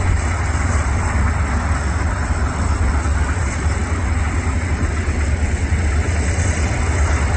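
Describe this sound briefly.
Kubota combine harvester running steadily while cutting rice: a constant low engine drone with an even hiss of machinery above it.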